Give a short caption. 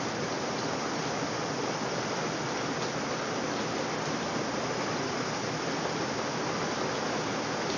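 Steady rain falling, an even hiss with faint scattered drop ticks.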